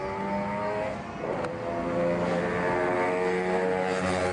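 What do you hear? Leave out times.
Several motorcycle engines passing close by on a busy road, their engine notes rising as they accelerate, over road noise.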